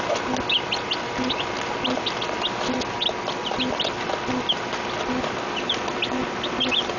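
A brood of Barred Rock chicks peeping: short, high peeps, a few each second, some falling in pitch.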